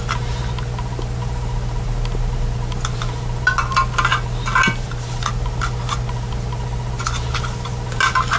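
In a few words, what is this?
plastic sieves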